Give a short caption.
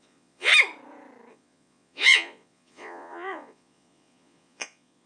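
Poodle puppy barking.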